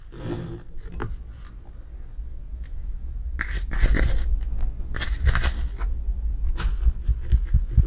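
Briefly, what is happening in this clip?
Gritty rustling bursts of dry white granules and powder being poured and spooned into a glass bowl of foamy slime mixture.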